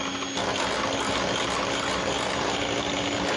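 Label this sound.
hand mixer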